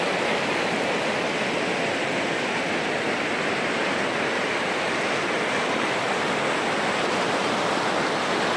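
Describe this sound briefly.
Virgin River running high and fast over rocky rapids.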